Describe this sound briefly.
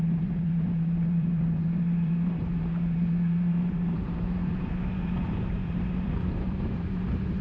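Suzuki V-Strom motorcycle engine running steadily under way, with wind rushing over the microphone.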